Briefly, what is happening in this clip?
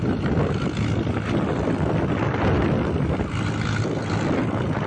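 Mahindra Arjun 605 tractor's diesel engine running steadily under heavy load, pulling a loaded sugarcane trolley of about 450 quintals up a climb. It is heard from a vehicle moving alongside, mixed with steady road and wind noise.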